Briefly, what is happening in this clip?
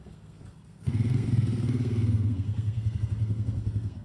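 2021 Royal Enfield Himalayan's single-cylinder engine running as the bike is ridden around the yard.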